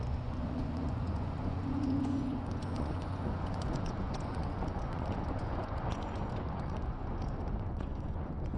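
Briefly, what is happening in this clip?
Wind buffeting the microphone of a camera on a moving vehicle, mixed with road and tyre noise on wet pavement.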